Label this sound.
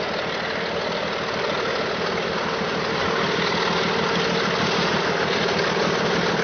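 diesel locomotive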